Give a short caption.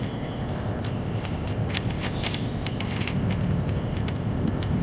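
Origami paper being folded and creased by hand: scattered crisp crackles and rustles of stiff paper.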